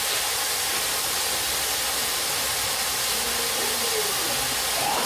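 Ground beef sizzling steadily as it browns in a pot, an even hiss.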